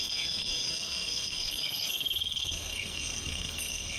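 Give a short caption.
Night insects chirping in a steady repeating pattern over hiss from the trail camera's microphone.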